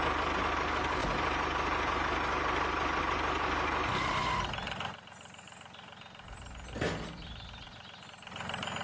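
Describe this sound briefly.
Steady engine running with a low, even hum.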